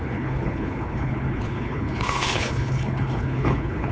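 A crunchy bite into a Hot Cheeto–crusted fried chicken strip about halfway through, followed by quieter chewing, over a faint steady low hum.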